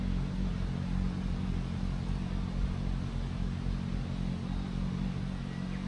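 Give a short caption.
Motor vehicle engine idling: a steady low rumble.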